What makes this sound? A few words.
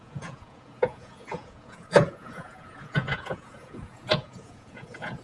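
hand tool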